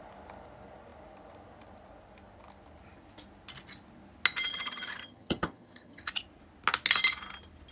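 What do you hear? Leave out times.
Irregular clicks and light metallic clinks from an Abu Garcia Ambassadeur 2500C baitcasting reel and its small metal parts being handled.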